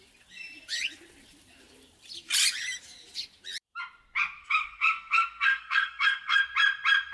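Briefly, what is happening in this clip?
A run of bird calls: scattered short squawks.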